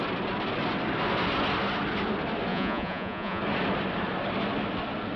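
Steady rumbling noise of a tram running through city street traffic. Near the end it shifts abruptly to a louder, deeper rumble.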